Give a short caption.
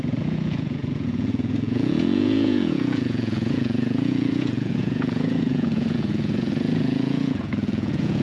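Pit bike engine running in low gear over rocks, the revs rising and falling with short throttle blips.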